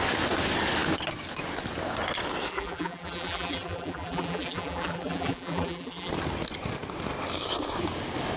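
Several people eating: chewing and mouth noises, with chopsticks and spoons clicking against bowls now and then.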